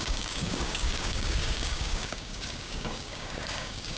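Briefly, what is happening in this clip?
Makchang (grilled intestines) sizzling on a hot griddle pan.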